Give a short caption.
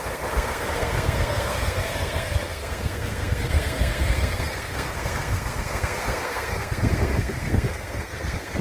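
Small waves washing onto a sandy beach, with gusty wind rumbling on the microphone.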